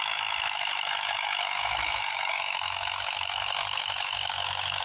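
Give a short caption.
Diesel farm tractor working a field with a trailed disc harrow, its engine running steadily under load.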